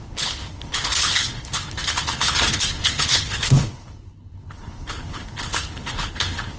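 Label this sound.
puzzle cube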